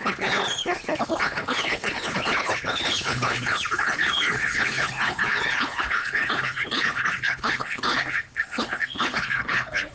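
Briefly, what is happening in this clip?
A flock of poultry calling, many short overlapping calls.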